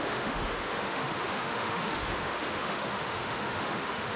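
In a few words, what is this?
stream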